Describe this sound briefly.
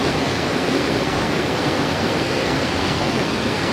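Shallow, rocky stream running over stones: a steady rush of water.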